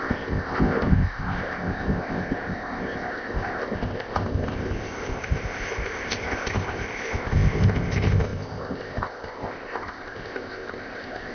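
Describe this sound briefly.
Electric mountain bike rolling over loose gravel and cinders: steady tyre crunch and rattle of the bike, with wind buffeting the action-camera microphone. There are a few sharp knocks from bumps along the way.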